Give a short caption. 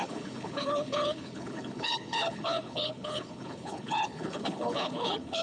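A flock of whooper swans honking.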